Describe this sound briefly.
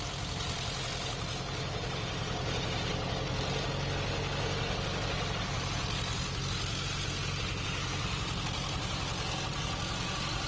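Cold start of a 1962 Austin Mini's A-series four-cylinder engine.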